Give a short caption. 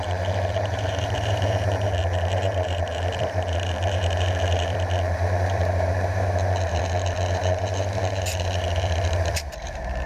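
Blade 350 QX quadcopter's four brushless motors and propellers buzzing steadily, heard from a camera mounted on the drone.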